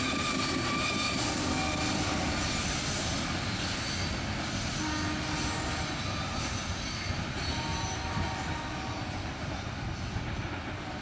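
Coal gondola cars of a freight train rolling on the rails, with a thin wheel squeal that fades about a second in. The rumble then dies away slowly as the end of the train recedes.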